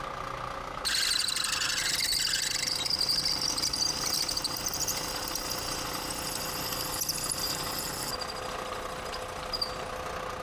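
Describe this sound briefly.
Vertical milling machine spindle running with a steady hum.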